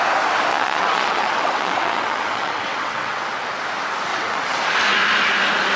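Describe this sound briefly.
Road traffic passing.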